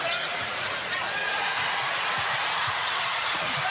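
Basketball dribbled on a hardwood court, with a few short sneaker squeaks over the steady noise of an arena crowd.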